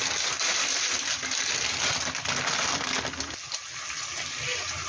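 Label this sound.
simmering sauce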